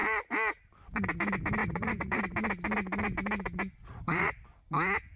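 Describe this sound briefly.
Duck call blown close by in hen-mallard quacks: a descending run of about nine quacks, a faster run of quacks.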